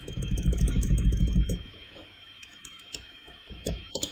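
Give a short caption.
A few sparse clicks of a computer keyboard and mouse.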